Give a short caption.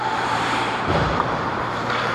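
Ice hockey play on a rink: skate blades scraping the ice.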